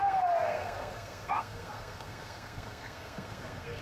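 A man's long shout falling in pitch, then a short second call about one and a half seconds in, over low outdoor background noise.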